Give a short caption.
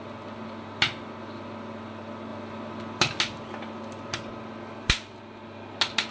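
The last popcorn kernels popping one at a time in a hot pan of finished popcorn.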